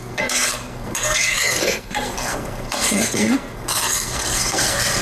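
A metal spoon stirring and scraping a garlic butter sauce around a stainless steel pan, clinking against the pan several times, over a faint sizzle of the sauce cooking.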